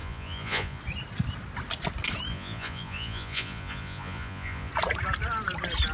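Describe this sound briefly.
Small splashes and drips of shallow pond water as hands pull at water hyacinth and roots, with a few sharp clicks.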